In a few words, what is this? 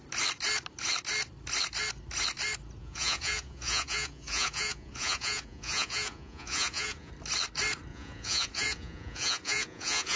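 electric pruning shears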